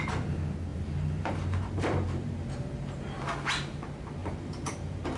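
A few light, separate knocks and clicks of bamboo cart parts being handled and fitted together, the loudest about three and a half seconds in, over a low steady hum.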